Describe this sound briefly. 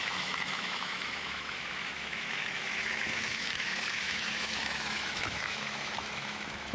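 Steady wind noise on the microphone in a snowstorm.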